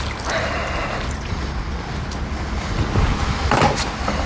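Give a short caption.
A steady low motor hum.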